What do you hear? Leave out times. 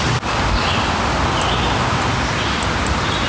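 Outdoor background ambience.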